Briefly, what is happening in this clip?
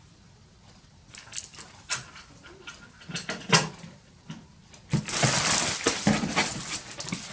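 Plastic packaging bags crinkling and rustling in short bursts as parts are handled in a cardboard box.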